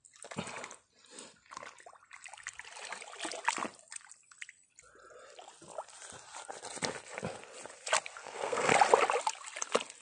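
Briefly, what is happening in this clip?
Shallow muddy pond water sloshing and splashing in irregular bursts as a person wades and works the mud with hands and feet.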